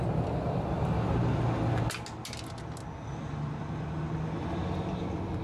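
A quick cluster of sharp metal clicks and rattles about two seconds in, from parts being handled while the oil dipstick tube is fitted back onto a Briggs & Stratton mower engine, over a steady low background rumble.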